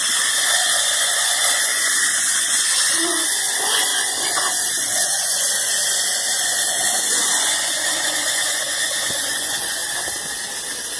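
Clockwork motor of a wind-up toy pirate ship whirring steadily as the ship runs along a track, growing gradually quieter over the last few seconds as the spring unwinds.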